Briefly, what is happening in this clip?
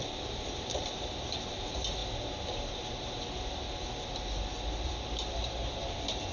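Scattered light clicks and taps from a smartphone being handled and wiped with a tissue, over a steady low hum.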